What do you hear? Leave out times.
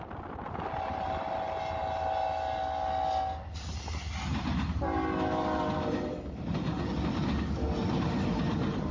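Diesel locomotive air horn blowing a long chord.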